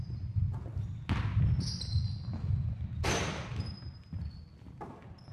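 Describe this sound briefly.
A basketball bouncing and slapping into hands on a wooden sports-hall floor, in irregular thuds that echo around the hall, with short high squeaks of basketball shoes on the floor scattered throughout.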